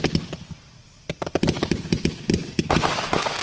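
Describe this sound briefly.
World Class Double Bubble 500g multi-shot firework cake firing a rapid, continuous string of shots.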